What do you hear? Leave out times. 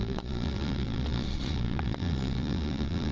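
Steady rumble and low hum of a diesel passenger train running along the line, heard from inside the carriage.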